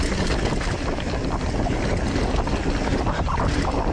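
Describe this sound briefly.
Ragley Big Al hardtail mountain bike riding fast down rocky dirt singletrack: a steady wind rush on the microphone and low rumble, with tyres crunching over gravel and the bike rattling on many small bumps.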